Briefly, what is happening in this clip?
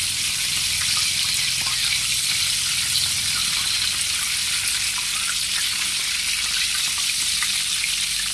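Hot oil sizzling steadily in a wok around battered, meat-stuffed chillies as they finish deep-frying.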